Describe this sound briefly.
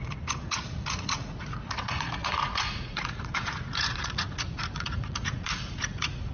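Plastic press-and-go friction toy cars being pressed and set rolling on a hard stone floor.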